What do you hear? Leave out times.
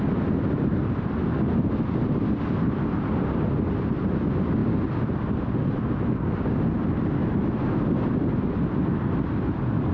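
A car driving along at a steady speed: a constant low rumble of tyres on the road and the car running, with no changes or separate events.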